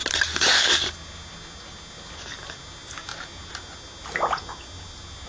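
Scottish terrier blowing bubbles into water: a loud bubbling burst with crackles in the first second, faint crackles after it, and a shorter bubbling burst about four and a half seconds in.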